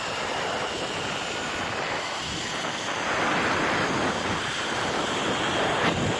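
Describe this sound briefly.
Zip-line trolley pulley rolling along a steel cable: a steady whirring whine mixed with wind rushing over the microphone.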